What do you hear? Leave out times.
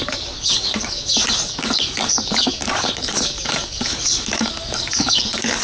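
Water running from a hose through a plastic funnel into the plastic tank of a 5-litre hand-pump garden pressure sprayer, splashing and trickling as the tank fills.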